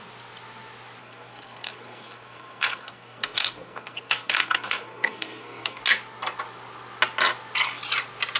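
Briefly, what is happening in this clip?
LEGO plastic pieces clicking and clattering as they are handled, pulled apart and set down on a wooden tabletop: scattered sharp clicks, coming in several quick flurries with quiet gaps between.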